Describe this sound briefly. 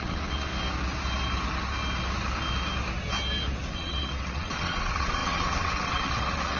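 Articulated heavy truck's diesel engine running steadily as it manoeuvres, with its reversing alarm beeping in a steady repeated pattern.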